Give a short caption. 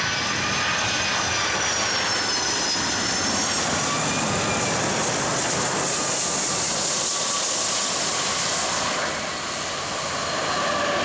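Jet airliner's engines on the runway.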